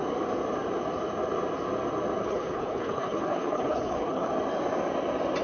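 Vegetable-oil cook stove burner running at full intensity with its air turned up, the flame making a steady rushing noise.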